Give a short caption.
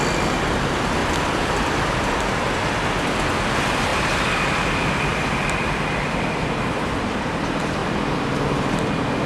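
Steady road traffic noise.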